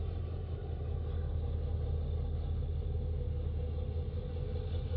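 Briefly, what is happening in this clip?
Deep, steady engine rumble from the large bulk carrier's diesel machinery as the ship moves slowly into port.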